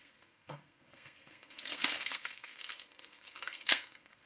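Foil wrapper of a Panini trading-card pack crinkling and tearing as it is pulled open by hand, for about two seconds from around the middle, ending in one sharp snap.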